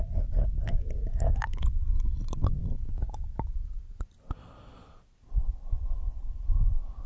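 Close wet licking and mouth clicks against a binaural microphone's ear, with a low rubbing rumble, then a short breath and a longer breathy exhale that fades out near the end.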